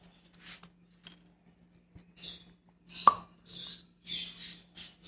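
Lovebirds chirping in short, high calls, again and again, over a low steady hum. A single sharp click about three seconds in is the loudest sound.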